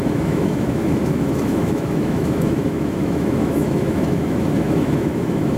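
Jet airliner cabin noise in flight: the steady, low rush of the engines and airflow heard from a window seat.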